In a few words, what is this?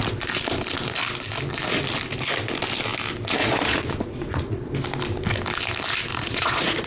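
card pack wrapper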